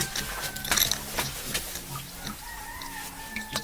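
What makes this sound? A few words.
chicken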